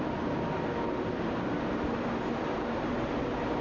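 A marine engine running: a steady drone with a faint constant whine.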